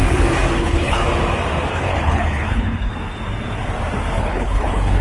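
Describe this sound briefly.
Street traffic noise.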